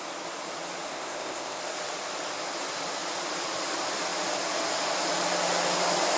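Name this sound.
electric locomotive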